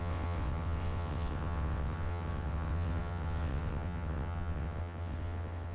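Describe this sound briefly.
Freight train rolling steadily across a steel bridge: a continuous low rumble of wheels on rail, with faint scattered clicks and thin high tones over it.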